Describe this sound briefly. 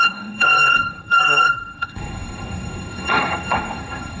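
Reversing alarm of a flatbed delivery truck.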